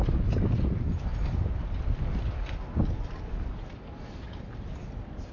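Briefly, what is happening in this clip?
Cavalry horses' hooves clip-clopping now and then on a gravel parade ground as the mounted troopers' horses stand and shift, with voices in the background.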